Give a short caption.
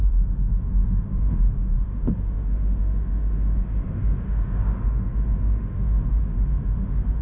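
Car driving on a rain-wet road: a steady low rumble of engine and tyre noise.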